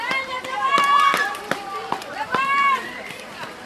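Spectators' high-pitched voices shouting to runners, in two calls, one in the first second and one near the end of the third, over the sharp slap of running footsteps on asphalt.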